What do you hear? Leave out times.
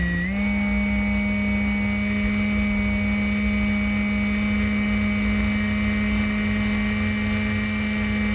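Electric motor and propeller of an RC FPV plane, heard from the onboard camera, droning steadily with a high motor whine over wind rumble.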